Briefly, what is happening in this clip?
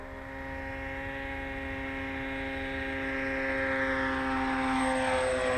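Skywalker 1880 electric FPV plane's motor and propeller making a steady tone as it flies a low pass.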